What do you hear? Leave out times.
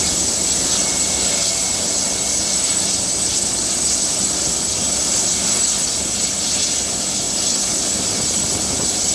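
Helicopter running steadily: engine and rotor noise with a steady high whine over it.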